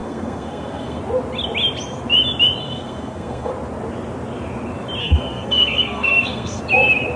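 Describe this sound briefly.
European robin singing.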